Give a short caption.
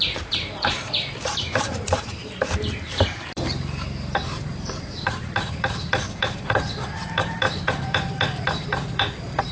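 Cleaver chopping on a wooden chopping block.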